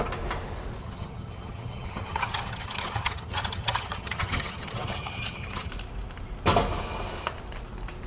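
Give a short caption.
A metal cake pan being lifted off an oven's wire rack with cloth towels.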